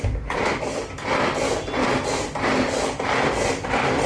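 Hand-pulled string food chopper being yanked over and over, each pull a rasping whirr of its blades spinning through coarsely cut onion, about one and a half pulls a second.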